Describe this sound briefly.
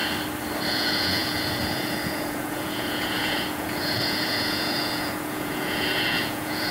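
Coloured pencil shading on paper.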